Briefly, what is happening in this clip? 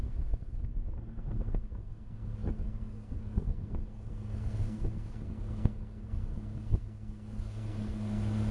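A small motorboat's engine running steadily at cruising speed.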